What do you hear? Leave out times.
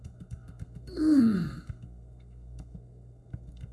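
Computer keyboard keys tapped in quick succession while stepping through photos.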